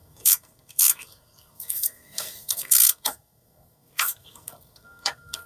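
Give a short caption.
Ratchet with a socket clicking in short, irregular runs while tightening an ignition coil bracket bolt, with scattered single clicks of metal on metal.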